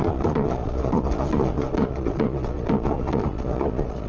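Meat cleaver chopping chicken on a wooden chopping block, in sharp, regular strokes about two a second.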